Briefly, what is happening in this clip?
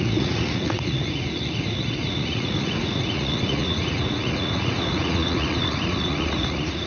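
Street traffic.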